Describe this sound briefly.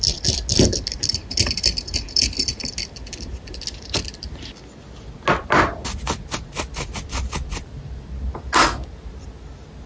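Pin vise hand drill worked on the hub of a small scale-model spoked wheel: stretches of fine, quick ticking and scraping, with several sharp clicks along the way.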